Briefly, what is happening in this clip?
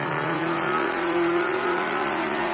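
Toyota GT86's 2.0-litre flat-four engine, fitted with an aftermarket extractor and exhaust, revving under load on a chassis dyno.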